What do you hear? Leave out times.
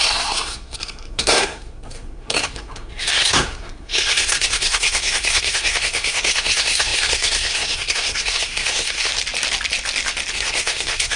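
Ice cubes clattering into a metal cocktail shaker in a few short bursts.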